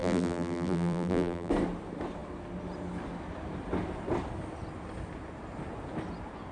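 Southern Class 313 electric multiple unit pulling out of the station: its wheels click over the rail joints over a low steady motor hum. It fades after a couple of seconds as the train draws away, with a few last clicks about three and a half seconds in.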